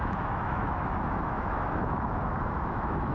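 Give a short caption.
Steady road noise of a car driving on wet pavement: a constant hiss of tyres with engine and drivetrain rumble beneath.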